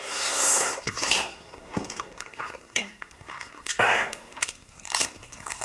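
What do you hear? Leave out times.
Close-miked eating of spicy instant noodles.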